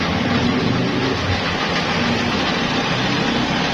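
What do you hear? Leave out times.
Rubber molding machine running: a steady mechanical hum under a broad hiss, with no distinct knocks or clicks.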